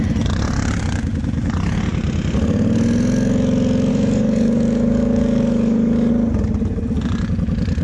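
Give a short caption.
Quad bike (ATV) engine running under the rider, its pitch rising and falling as the throttle is worked over rough off-road ground.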